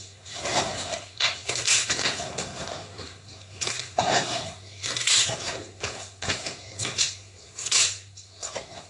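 Hard pieces of peanut brittle being picked up and set down on a plate lined with baking paper: the paper crinkles and rustles, and three sharp clicks, about two, five and eight seconds in, are pieces knocking onto the pile.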